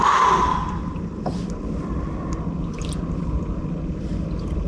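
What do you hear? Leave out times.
Low steady hum of a small fishing boat on the water.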